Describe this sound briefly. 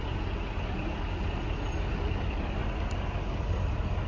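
Heavy crane truck's diesel engine running steadily: a continuous low rumble with a steady hiss above it.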